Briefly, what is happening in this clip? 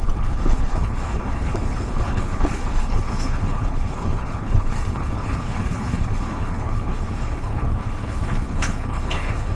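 Inside a city bus in motion: a steady low rumble of the drivetrain and road noise, with a faint steady high tone.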